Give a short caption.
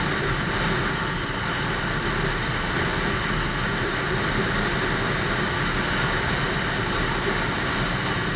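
Lexmoto ZSX-F motorcycle running steadily under way, mixed with a steady rush of wind noise on the microphone.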